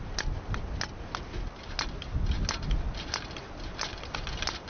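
Hand pump on an MSR WhisperLite liquid-fuel bottle being stroked to pressurise it: a series of sharp clicks, about two a second. Wind buffets the microphone underneath.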